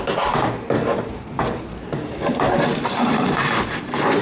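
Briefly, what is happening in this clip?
Metal spoon scraping around the edge of a crepioca in a nonstick frying pan, loosening it from the pan. Quick repeated strokes in three spells.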